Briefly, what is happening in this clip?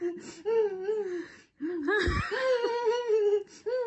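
A girl's wavering, whining half-laughs and whimpers through a mouthful, a reaction of disgust to a vegetable she dislikes. It comes as several short bursts with pitch bending up and down.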